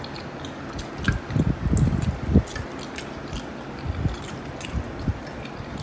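A person chewing a mouthful of food close to the microphone, loudest from about a second in, with light clinks of a fork on a plate.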